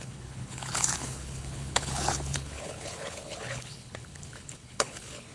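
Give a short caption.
A metal spoon scraping brown sugar out of a metal bowl and stirring coconut milk in a metal wok, with scattered sharp clinks of spoon against metal and short scrapes, over a faint low hum.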